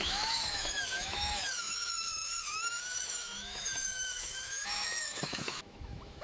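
Handheld circular saw cutting along the edge of an OSB roof panel. The motor's whine wavers up and down in pitch as the blade works through the board, then cuts off suddenly toward the end.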